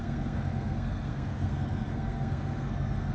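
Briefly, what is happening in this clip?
A steady mechanical hum with a low drone and a faint held tone above it, unchanging throughout.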